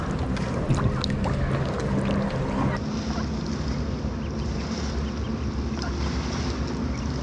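Lake water lapping and splashing over a steady low rumble of wind on the microphone, with a few faint ticks; the sound changes abruptly about two and a half seconds in.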